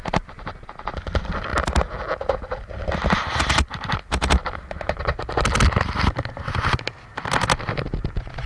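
Loud, irregular crackling and rumbling handling noise from a phone microphone being jostled and rubbed against clothing on a moving boat.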